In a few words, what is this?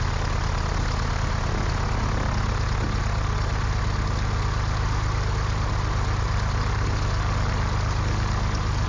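airplane engine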